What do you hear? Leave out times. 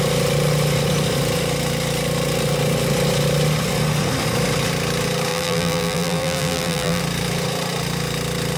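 Remote-controlled snowblower's small gasoline engine running steadily under load as the machine drives through hard, wet plowed snow.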